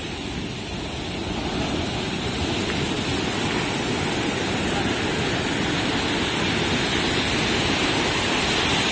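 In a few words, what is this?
ocean surf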